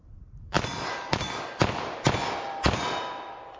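A 9mm pistol firing 124-grain +P rounds five times in quick succession, about half a second apart, starting about a second in. Each shot is followed by the ringing of a steel silhouette target at about 14 yards.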